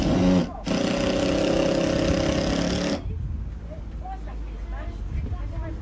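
Cordless power driver driving a screw into a timber batten: a short burst, a brief pause, then about two seconds of steady running that stops sharply.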